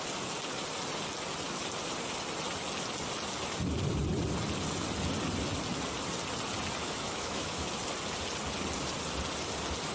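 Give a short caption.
Steady rain falling.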